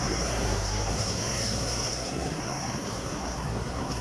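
Steady low rumble of vehicle noise from road traffic, a little stronger in the first half and easing slightly toward the end.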